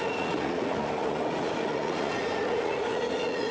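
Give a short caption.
Freight train of enclosed autorack cars rolling past at close range: a loud, steady rumble of steel wheels on rail. Under it runs a constant hum, with faint high ringing tones that waver and come and go.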